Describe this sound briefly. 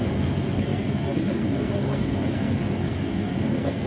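Excavator's diesel engine running steadily, with people talking in the background.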